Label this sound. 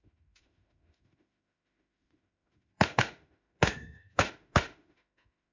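pistol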